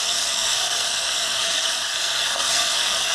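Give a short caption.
Raw chicken pieces sizzling in hot oil in a steel pan as a steel ladle turns them: a steady hiss.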